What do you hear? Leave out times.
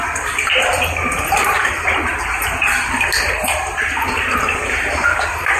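Waist-deep water sloshing and splashing around the legs of a person wading.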